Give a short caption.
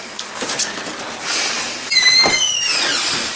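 A door being opened and shut amid scattered knocks and thumps.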